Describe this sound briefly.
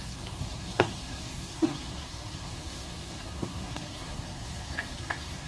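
Battered squid rings deep-frying in a wok of hot oil, a steady sizzle, with a few sharp clinks of a metal wire skimmer against the pan.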